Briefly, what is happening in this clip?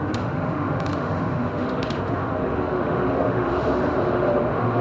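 A steady low rumble of distant engine noise with a faint hum, growing slightly louder, and a few light clicks.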